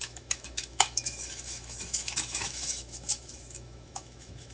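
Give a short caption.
Crushed ice being handled and pressed by hand in a stainless steel bowl: scattered crunching and crackling with sharp clinks against the metal.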